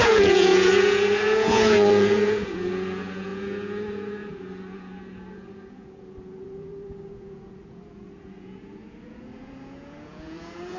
Gold Cup 2020 ... 600 evens practice ... Memorial Out ... dpa 4060s to Zoom H5 clipped to bag ...
11 September, 10:29